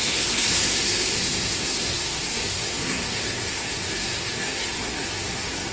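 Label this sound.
hiss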